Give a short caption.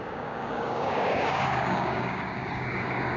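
1970 Ford Torino GT's 351 Cleveland four-barrel V8 driving past.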